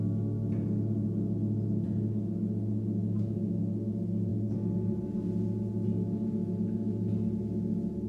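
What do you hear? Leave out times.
Several seven-metal Tibetan singing bowls ringing together in long, overlapping tones, with a slow wavering beat in the deep hum.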